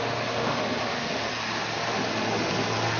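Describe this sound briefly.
Tyco Golden Eagle C630 HO model locomotive on a Hobby Town of Boston drive running at full speed.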